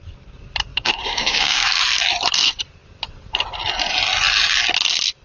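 Aerosol spray-paint can hissing in two long bursts of about a second and a half each, with a few sharp clicks around them.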